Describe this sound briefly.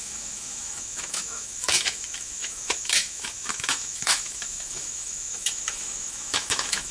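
Handling noise: about ten sharp clicks and taps of a plastic DVD case being picked up and held.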